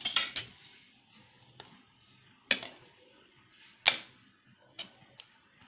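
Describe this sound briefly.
Spoon knocking against the rim and side of a bowl of curd in scattered sharp clicks.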